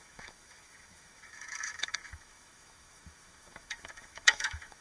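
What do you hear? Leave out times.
Scattered light knocks, clicks and scrapes from a magnet-fishing rope being handled at the concrete canal edge.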